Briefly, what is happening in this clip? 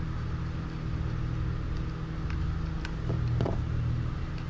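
Steady low hum of the room.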